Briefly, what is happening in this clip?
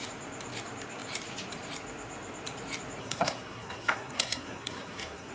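Y-peeler scraping the skin off raw potatoes in short strokes.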